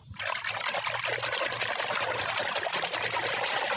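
Muddy water in a tub splashing and sloshing continuously as a hand swishes a toy vehicle rapidly back and forth to wash it, starting about half a second in.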